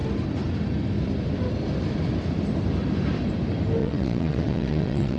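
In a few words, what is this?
freight train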